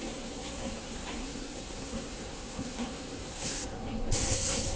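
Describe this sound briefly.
Airbrush spraying paint in soft, intermittent hisses.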